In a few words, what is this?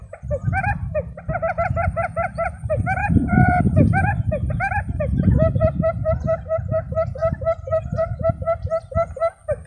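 quail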